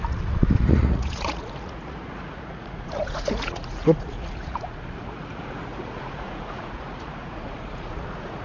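Wind buffeting the microphone over shallow sea water, with a strong gust about half a second in. A few brief splashes and knocks, one sharp, come around two and a half to three and a half seconds in as a small barracuda is grabbed by hand from the water, then steady wind and water.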